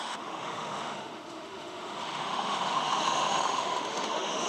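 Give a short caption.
A Class 37 diesel's English Electric engine sound played by a DCC sound decoder through a model locomotive's speaker, with the model train running on the track.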